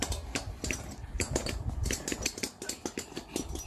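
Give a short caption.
Wheels of a pushchair and a wire trolley cart rolling over a rough grass and dirt path: a low rumble with irregular rattling clicks.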